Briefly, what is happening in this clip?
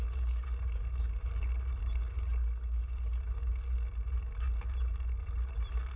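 Wind rumbling on the microphone of a handlebar-mounted camera as a bicycle rides along a paved road, with steady tyre and road noise.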